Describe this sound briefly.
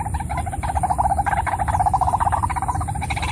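White-breasted waterhen (ruak-ruak) calling.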